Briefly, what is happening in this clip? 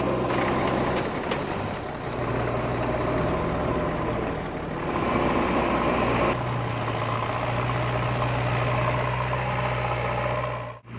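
Truck engine running steadily in several spliced sections that cut off abruptly.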